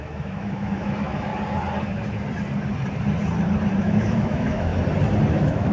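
Bogdan A201.11 city bus heard from inside the passenger cabin: a steady low engine and road drone, growing louder through the middle and easing near the end.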